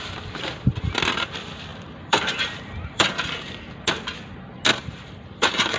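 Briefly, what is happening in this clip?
Long-handled digging hoe dragging and scraping through a heap of dry twigs, dirt and rubbish, with a crackle of brush.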